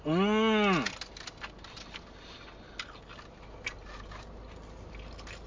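A hummed "mmm" of enjoyment, then a mouthful of Korean corn dog with hot dog and cheese being chewed: scattered soft clicks and crunches.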